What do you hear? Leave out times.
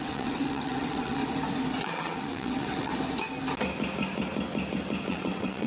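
Excavator-mounted hydraulic breaker hammering a concrete column: a fast, regular stream of blows.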